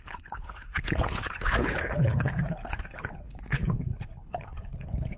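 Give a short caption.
Sea water sloshing and gurgling at the surface, the microphone dipping in and out of the water, with many sharp splashes and bubbling.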